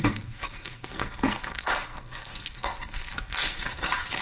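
Cellophane shrink-wrap on a trading-card box crinkling and tearing as it is slit and peeled off by hand, in irregular crackles and snaps.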